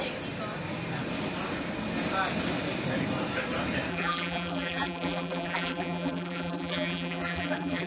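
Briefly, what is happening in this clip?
A moving train: the CRRC Ziyang CDD6A1 diesel-electric locomotive running and wheels rolling on metre-gauge track, a steady running noise with no breaks.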